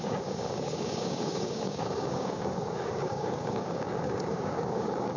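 Steady low rumble of a ferry's engines, with wind on the microphone.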